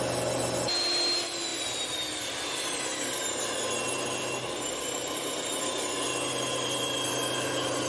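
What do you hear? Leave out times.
Bench-mounted power woodworking machine running and cutting wood as boards are fed across it. A high motor whine sags and recovers in pitch several times as the cuts load it.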